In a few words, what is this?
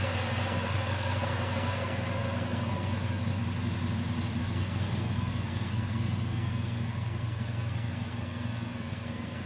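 car engine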